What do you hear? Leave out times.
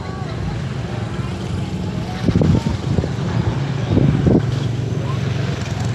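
A steady low engine hum.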